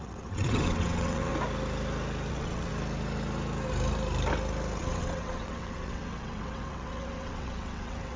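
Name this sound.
skid steer engine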